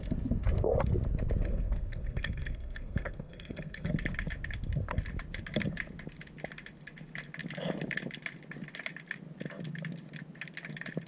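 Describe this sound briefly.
Underwater recording beside a boat's propeller: constant crackling clicks, with a few muffled low thumps and swishes of water as the camera is moved about.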